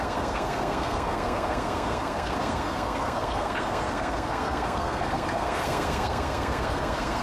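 Steady rush of running stream water, with scattered small drip-like ticks and a slight swell about five and a half seconds in.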